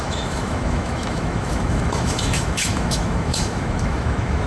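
Tennis ball struck by a racket with a sharp pop at the very start, followed by several more pops and knocks of the ball being hit and bouncing during the rally, the loudest about three and a half seconds in, over a steady low outdoor rumble.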